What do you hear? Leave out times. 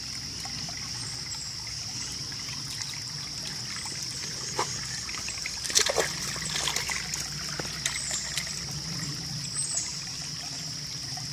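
Shallow creek trickling over stones, a steady high hiss throughout. A few short clusters of scuffs and knocks break in.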